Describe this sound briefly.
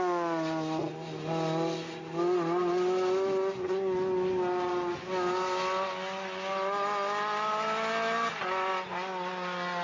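Renault Clio race cars' four-cylinder engines revving hard and dropping repeatedly as they are driven through a slalom, the pitch rising and falling with each gear and turn.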